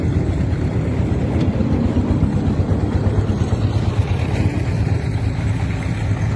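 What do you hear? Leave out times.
Diesel engines of a Komatsu mini excavator and a three-wheeled công nông farm truck running steadily while the excavator loads sand into the truck's bed.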